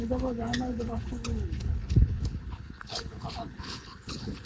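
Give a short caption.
Wind rumbling on the microphone.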